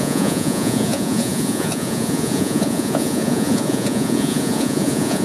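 Chopped liver sizzling on a large flat griddle while a slotted steel spatula stirs it and scrapes it across the pan. A few light metal clicks come through the steady sizzle.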